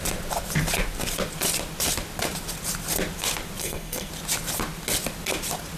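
A deck of tarot cards being shuffled by hand: a continuous, uneven run of quick, soft card clicks and slaps.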